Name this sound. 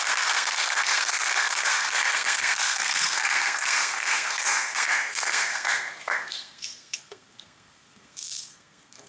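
applause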